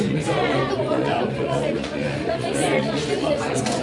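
Indistinct chatter: several people talking quietly at once in a large room.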